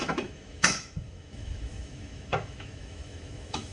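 Suspension link and bracket parts clicking and knocking as they are fitted by hand: a quick cluster of clicks at the start, the loudest knock just under a second in, then a few single clicks spread apart.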